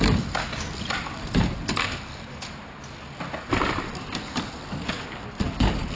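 BMX bike knocking and thudding on a concrete skatepark surface several times, with tyre rolling noise in between.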